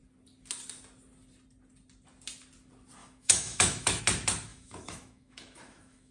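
Rubber spline being tapped into an aluminium insect-screen frame's channel to hold fine PM2.5 screen mesh: a couple of single knocks, then a quick run of about six sharp taps about three and a half seconds in. A faint steady hum runs underneath.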